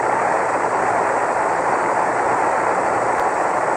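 Steady hiss of an Apollo air-to-ground radio recording between transmissions, with a faint steady hum underneath.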